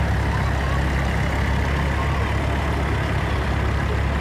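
Vintage tractor engines running steadily as a procession of tractors drives past, a continuous low engine drone.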